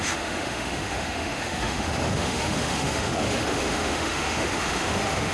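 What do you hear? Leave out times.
Steady wash of sea surf with wind rumbling on the microphone, slowly growing louder.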